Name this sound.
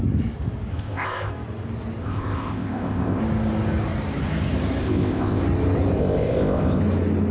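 road traffic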